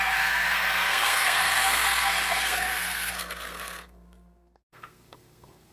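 HO scale model train running close by, a steady mechanical gear whine with wheel and track clatter, fading out about three and a half seconds in. Faint clicks follow.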